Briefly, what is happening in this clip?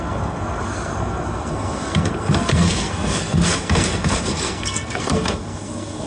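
Several clunks and knocks as a metal rice cooker inner pot is handled and moved.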